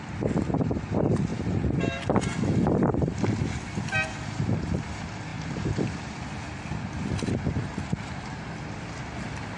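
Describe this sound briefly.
Wind gusting on the microphone over the low rumble of a small passenger boat's engine and the water.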